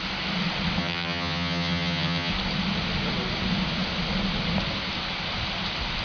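Heavy downpour heard from under a roof overhang: a steady hiss of rain with a low rumble underneath.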